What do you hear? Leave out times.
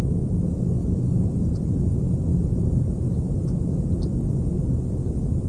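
Steady low rumble of outdoor background noise on the camera's microphone.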